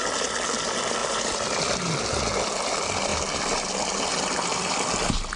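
Water running from an outdoor hose spigot into a shallow bowl with a steady rushing splash. The flow stops near the end, as the spigot is turned off.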